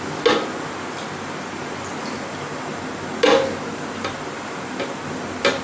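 Kitchen tongs knocking against the rim of a plastic mixer-grinder jar as blanched spinach is dropped in: two sharp clicks about three seconds apart, then a few fainter taps.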